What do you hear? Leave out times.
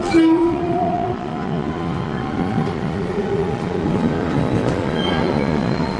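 E127 series electric train's inverter and traction motors whining as it pulls away and speeds up. The whine rises in pitch, drops back and climbs again several times, with a few sharp clicks and a growing running rumble.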